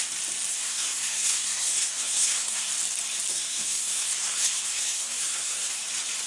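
Water running steadily from a kitchen faucet into the sink.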